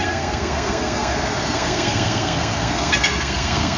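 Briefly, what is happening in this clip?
Busy city road traffic: the steady low running of buses, jeepneys and cars.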